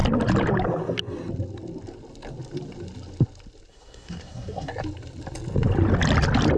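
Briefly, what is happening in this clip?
Scuba diver breathing through a regulator underwater.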